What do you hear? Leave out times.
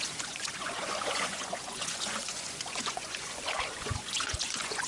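Canoe paddles dipping and pulling through calm lake water: spells of swishing and dripping strokes with quieter gaps between them, and a few sharp clicks.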